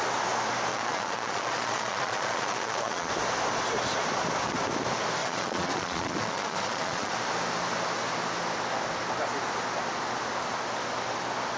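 Steady wind noise on the microphone with a faint low hum under it, and a few soft low knocks about four to six seconds in.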